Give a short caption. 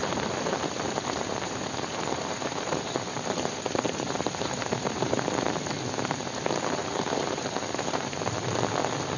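Heavy rain falling steadily on trees and a leaf-littered forest floor, a dense, even hiss of countless drops that does not let up.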